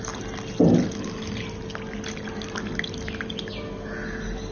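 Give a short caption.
Coconut milk poured from a steel vessel into a steel bowl, faint splashing and dripping over a steady faint hum.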